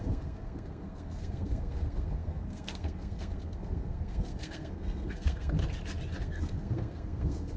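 Low, steady rumble of an idling boat engine, with scattered light taps and clicks from handling a fish.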